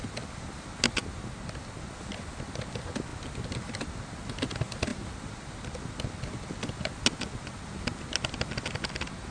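Computer keyboard typing: irregular single keystroke clicks with short pauses, and a quick run of keystrokes about three-quarters of the way through, over a steady low hiss.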